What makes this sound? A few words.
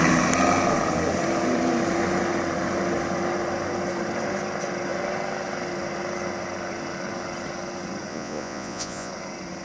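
van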